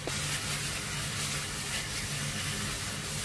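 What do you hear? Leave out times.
Food sizzling and being stirred on a hot pan or griddle, a steady hiss over a steady low hum.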